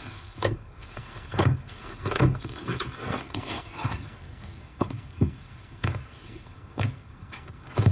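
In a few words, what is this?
slime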